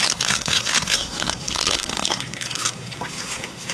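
Fish-meal and corn gluten bait being poured and mixed by hand: a quick run of small crackles, clicks and trickling that thins out and grows quieter about two seconds in.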